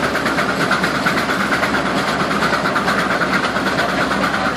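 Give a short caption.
Case steam traction engine working under load as it pulls a plow through the soil, a steady, loud, unbroken running noise mixed with the plow's own working sound.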